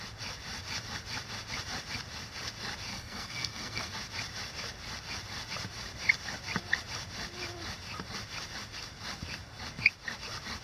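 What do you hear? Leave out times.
Bow drill worked with one arm: the wooden spindle rasps back and forth in the hearth board in a quick, even rhythm of bow strokes.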